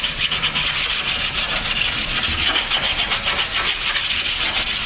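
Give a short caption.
A hand-held stone is rubbed rapidly back and forth across the machined face of an aluminium 5L40E transmission valve body, a steady rasping scrape as the surface is flat-sanded true.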